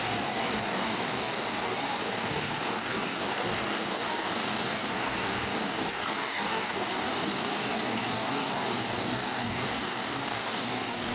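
A field of 270-class micro sprint cars racing on a dirt oval, their engines running together in a loud, steady blur of engine noise.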